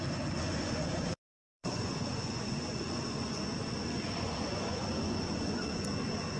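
Steady outdoor ambient drone: a constant high-pitched whine over a low rumbling noise, cutting out completely for about half a second about one and a half seconds in.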